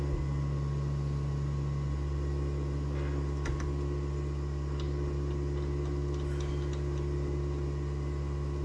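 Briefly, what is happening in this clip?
D-bit grinder's motor running with a steady hum while its wheel grinds the side of a round tool-steel thread-cutting tool.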